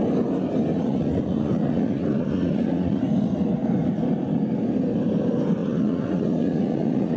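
Propane torch burner running steadily, a low, even rushing noise, as its flame is played over the inside of a wooden beehive body to disinfect it.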